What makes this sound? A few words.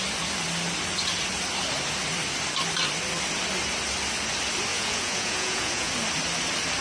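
spatula and wok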